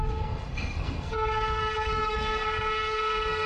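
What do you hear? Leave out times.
EMD SD40 diesel locomotive's air horn sounding for a grade crossing.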